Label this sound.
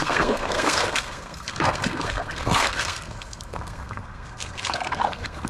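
paddle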